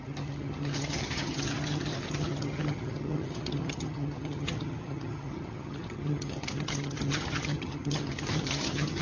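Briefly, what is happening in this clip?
Plastic packaging crinkling and rustling in irregular bursts as a fabric sling bag is pulled out and handled.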